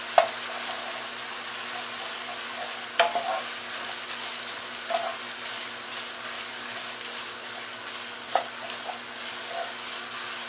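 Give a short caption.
Ground beef and onions sizzling steadily in a frying pan.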